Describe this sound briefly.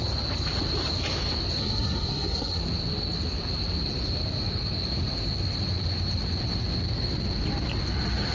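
Evening insect chorus: a steady, unbroken high-pitched trill over a low rumble.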